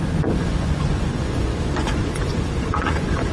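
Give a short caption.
Scattered light clicks and knocks of fishing tackle being handled in a small boat.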